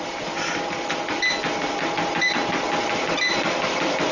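Treadmill running at a slow walking pace: a steady motor hum and whine, with a short click about once a second as the belt goes round.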